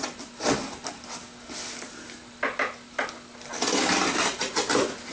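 Small knife cutting the packing tape along a cardboard box's seam: a few scattered scrapes and clicks, then a denser stretch of scratchy slicing near the end.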